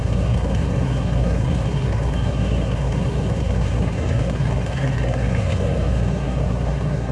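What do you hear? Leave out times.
Old Vermeer stump grinder's engine running steadily at a constant speed.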